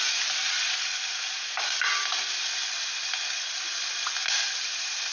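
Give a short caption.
A knife chopping on a wooden cutting board in a few sharp knocks.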